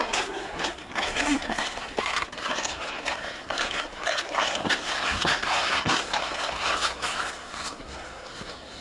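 Voices with a scatter of short, sharp cracks and clicks; the two loudest cracks come about five and six seconds in.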